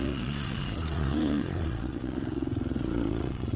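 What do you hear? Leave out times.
Dirt bike engine under way, revving up and easing off over and over as the throttle is worked.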